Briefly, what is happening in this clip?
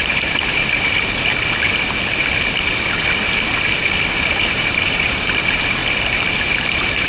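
Shallow creek water trickling and lapping over rock ledges close by, a steady babble with small splashy ticks, under a faint steady high-pitched tone.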